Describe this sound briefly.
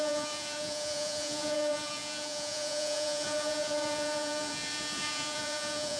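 CNC router spindle running and carving a wooden door panel: a steady high whine over the hiss of the bit cutting wood, with the whine repeatedly growing stronger and weaker.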